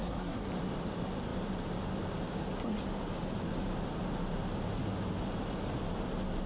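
Street traffic noise with a steady low engine hum underneath.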